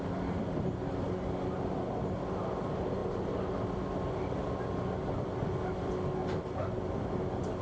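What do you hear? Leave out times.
Tobu 8000-series electric train running at a steady speed, heard from inside a MoHa 8850 motor car: an even rumble with steady motor hum and whine, and a few faint clicks from the track.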